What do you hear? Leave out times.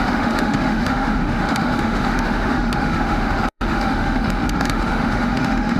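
Vehicle driving, a steady drone of engine and road noise heard through a GoPro mounted on the vehicle.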